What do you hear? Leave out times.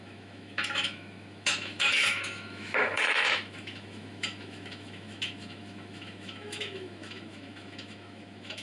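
Small metal tool and parts clinking and tapping against a metal angle grinder stand during assembly.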